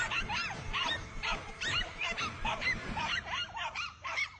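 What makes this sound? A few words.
dog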